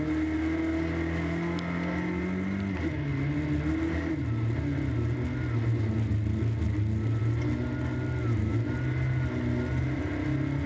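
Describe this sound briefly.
A 1300 stock car's engine at racing speed, heard from inside the cockpit. The revs climb steadily.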